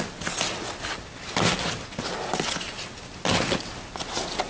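Scuffs and small clicks of someone moving and handling things on a dirt floor, with two sharper knocks about two seconds apart.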